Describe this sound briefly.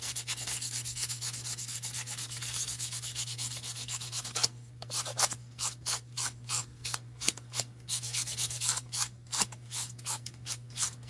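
A 600-grit sanding sponge scuffing a plastic model car body by hand, to give the primer something to grip.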